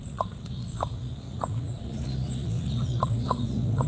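An animal's short, sharp calls, about seven of them at an uneven pace with a pause in the middle, over a low steady hum that grows louder toward the end.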